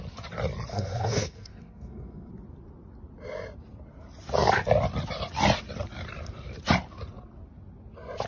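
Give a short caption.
American Bully dogs play-fighting, growling in bursts.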